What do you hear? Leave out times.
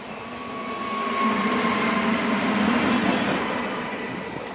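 Matterhorn-Gotthard-Bahn electric train passing.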